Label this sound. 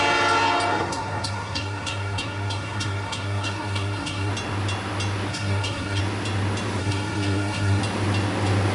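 train horn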